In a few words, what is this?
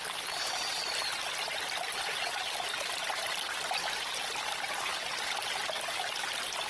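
water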